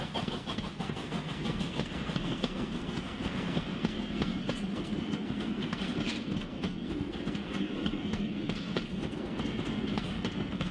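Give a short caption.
OO gauge model trains running on the track: wheels clicking rapidly over rail joints over a steady hum as a passenger train passes.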